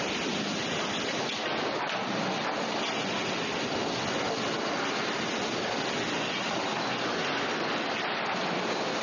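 Steady clattering run of sawmill machinery: a hardwood waterfall grading line's chain conveyors moving boards across its decks. A sharp knock comes about one and a half seconds in.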